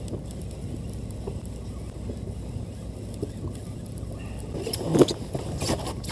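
Fishing boat's engine running with a steady low rumble, with a short burst of louder knocks and rattles about four and a half seconds in.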